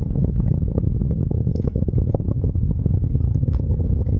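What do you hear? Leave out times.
Atlas V rocket in flight: a deep continuous rumble broken by sharp crackling pops.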